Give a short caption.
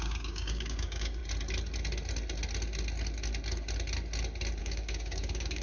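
Cammed 2010 Camaro SS 6.2-litre V8 with long-tube headers, no catalytic converters and a Corsa Xtreme cat-back exhaust, idling with a loud, choppy exhaust note.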